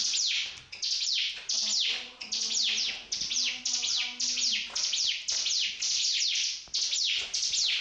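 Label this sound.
songbird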